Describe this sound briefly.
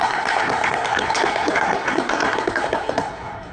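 Audience applauding.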